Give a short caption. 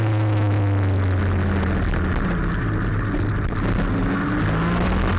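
ATV engine running hard at speed with wind rushing over the microphone.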